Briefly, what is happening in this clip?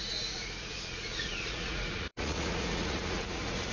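An engine runs steadily throughout.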